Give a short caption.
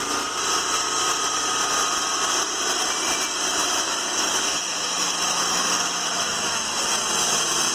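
Timberking 2000 band sawmill running steadily under its engine, with a faint whine that slides in pitch now and then as the hydraulic levers are worked.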